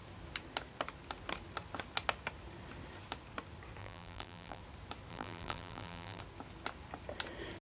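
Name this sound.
button clicks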